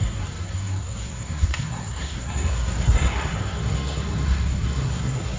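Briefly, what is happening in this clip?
Knife slicing a raw potato on a cutting board.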